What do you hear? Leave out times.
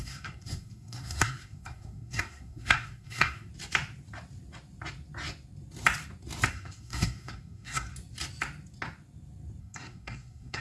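Kitchen knife slicing shallots on a cutting board.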